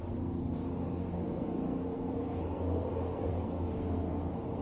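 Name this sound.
vehicle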